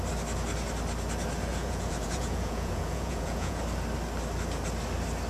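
Cotton swab rubbing oil paint onto a photographic print in quick, soft strokes, densest in the first couple of seconds, over a steady low hum.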